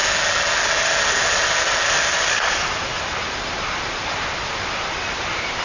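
Small battery-powered motor of an electric makeup brush cleaner and dryer whirring as it spins a wet brush dry in its bowl. A small click comes about two and a half seconds in, and the high whine fades soon after.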